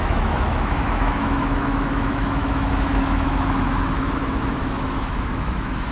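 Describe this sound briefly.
Road traffic on a wet road.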